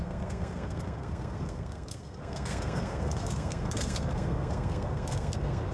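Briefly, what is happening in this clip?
Outdoor background of voices over a steady low rumble.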